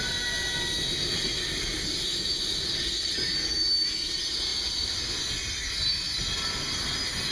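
Freight cars, among them a tank car, rolling past close by: steel wheels running on the rail with a thin high-pitched wheel squeal over the rumble, and a couple of brief knocks.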